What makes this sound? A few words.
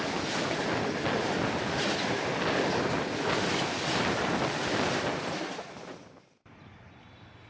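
train horn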